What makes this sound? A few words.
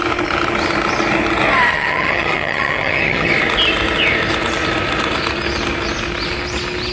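electric motor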